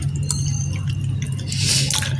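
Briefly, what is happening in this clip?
Eating rice by hand from a steel plate: scattered small wet clicks and squishes of rice being mixed and chewed, over a steady low hum.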